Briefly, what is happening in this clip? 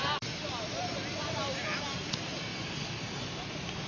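Players shouting short calls to each other during play over a steady background rumble.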